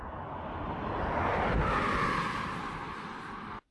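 A vehicle passing close by on the highway, its tyre and engine noise swelling to a peak about two seconds in and then fading. The sound cuts off sharply near the end.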